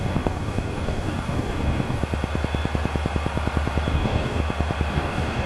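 Southern Pacific EMD diesel helper locomotives running as they approach, their engines giving a rapid, even throb over a steady low hum.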